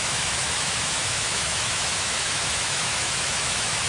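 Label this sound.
background noise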